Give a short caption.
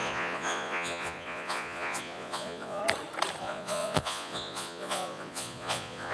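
Table tennis balls clicking on tables and rubber bats in many quick, irregular ticks over the hum of people talking in a sports hall.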